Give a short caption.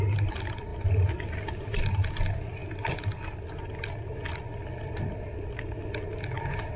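Bicycle rolling along a dirt park path: steady tyre and ride noise with scattered sharp clicks and rattles and a few low thumps over bumps.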